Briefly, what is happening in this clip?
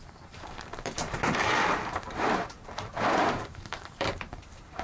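A thin clear plastic sheet being flexed and slid over a wooden tabletop: rustling swishes.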